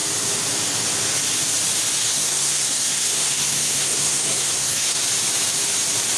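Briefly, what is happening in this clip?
CNC laser cutting machine cutting steel sheet: a steady machine hum.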